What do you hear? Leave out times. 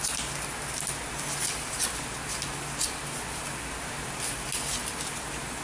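Red paper-and-foil candy wrapper being opened and unfolded by hand.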